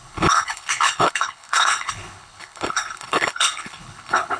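A metal spoon scraping and clinking against a ceramic bowl as grated carrot is pushed out into a kadai: a string of short, sharp clinks and scrapes, the loudest about one and a half seconds in.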